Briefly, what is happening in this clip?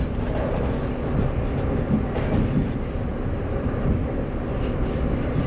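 Interior running noise of a Taiwan Railway DMU2900/3000 diesel multiple unit coach: a steady low rumble with scattered clicks from the wheels over rail joints.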